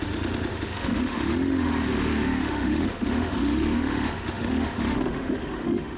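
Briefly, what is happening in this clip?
Dirt bike engine running and revving.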